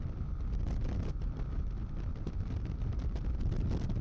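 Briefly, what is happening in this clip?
Steady wind rush buffeting the microphone while riding a Yamaha XTZ Crosser 150 motorcycle at speed, with the bike's single-cylinder engine running underneath.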